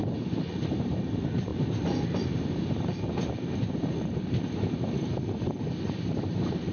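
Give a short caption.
A moving passenger train with a steady rumble of wheels on the track.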